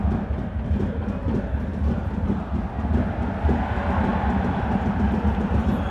Millerntorstadion, guest fan block - FC St. Pauli - Werder Bremen
2. Fußball Bundesliga, FC St. Pauli against Werder Bremen, near the guest fan block